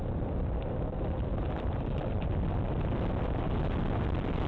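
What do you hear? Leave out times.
Constant wind buffeting on the camera microphone of a moving bicycle, a heavy low rumble mixed with tyre noise and rattling on an asphalt path.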